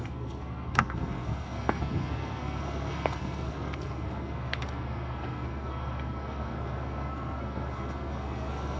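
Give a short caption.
Steady low engine hum, like a vehicle idling, under a few sharp knocks.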